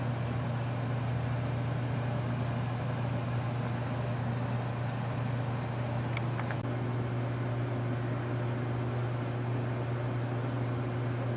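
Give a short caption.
A steady low mechanical hum, like an idling engine or a running machine.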